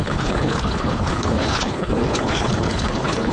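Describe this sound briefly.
Wind buffeting an action camera's microphone on a fast downhill mountain-bike run, mixed with the tyres rumbling over a dirt trail and the bike rattling and clattering over bumps.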